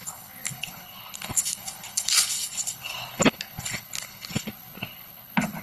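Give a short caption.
Candy wrappers crinkling and tearing as chewy candies are unwrapped by hand: scattered soft rustles.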